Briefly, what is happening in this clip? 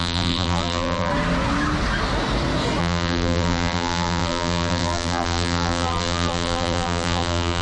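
A car doing a burnout, its engine revving in repeated rising and falling sweeps while the tyres skid and squeal. A crowd shouts and talks throughout.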